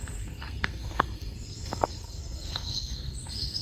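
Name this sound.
birds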